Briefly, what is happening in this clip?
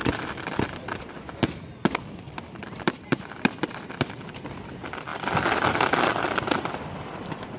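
Fireworks going off: a string of separate sharp bangs at irregular intervals.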